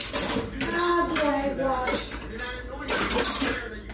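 Dishes and utensils clattering a few times, with a person's voice talking underneath.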